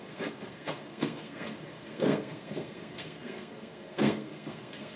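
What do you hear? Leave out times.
Irregular knocks and clunks from hands working in the cabinet under a kitchen sink, around the garbage disposal and its drain pipes. About eight sharp knocks, unevenly spaced.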